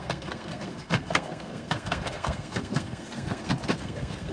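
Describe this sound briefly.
Miniature railway train running by, a low rumble with a quick, uneven run of clicks and knocks from the wheels on the track.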